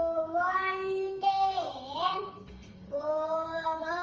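A child singing a slow, wordless-sounding tune in long held notes, the pitch swooping down and back up about two seconds in; after a short break a new phrase starts near the end.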